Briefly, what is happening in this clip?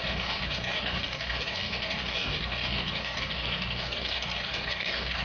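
Ferguson TEF20 tractor's four-cylinder diesel engine running steadily while the tractor is driven slowly. Over the engine runs a steady high-pitched rattling whir, which the owner puts down to the radiator fan and loose ball bearings in the cooling water pump.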